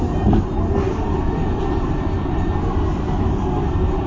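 Steady low rumbling background noise, with a single brief thump about half a second in.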